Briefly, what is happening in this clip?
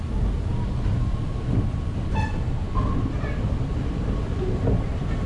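Steady low rumble of an underground metro station heard from a moving escalator, with a few short, high squeaks.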